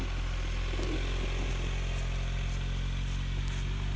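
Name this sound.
motorcycle exhaust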